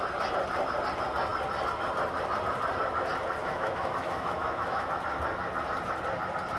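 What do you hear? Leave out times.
Several tinplate model trains running on the layout.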